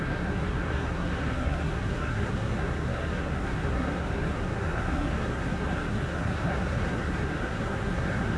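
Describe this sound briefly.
TVS Apache RTR 160 4V's single-cylinder engine held at high revs in top gear, flat out near its top speed of about 115–123 km/h: a steady drone over heavy wind and road rush.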